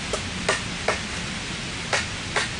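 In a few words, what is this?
tool strikes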